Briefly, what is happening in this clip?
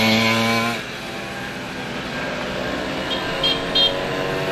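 Simson 50cc single-cylinder two-stroke moped engines running as a group rides along.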